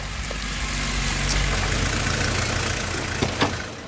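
A motor vehicle's engine runs with a steady low rumble under a noisy hiss, easing off toward the end.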